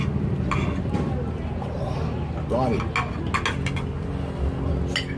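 Metal forks and spoons clinking and scraping on ceramic plates while people eat, with about half a dozen sharp clinks spread through it.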